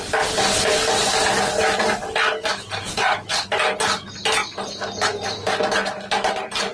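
Metal spoon stirring and scraping a thick semolina (rava) barfi mixture in a metal kadai, with many short irregular scrapes and knocks against the pan as milk is worked into the roasted semolina. A soft hiss runs under the first couple of seconds.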